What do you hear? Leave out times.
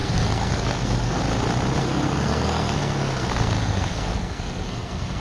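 Motorbike engine running with the surrounding noise of road traffic, heard from a moving motorbike.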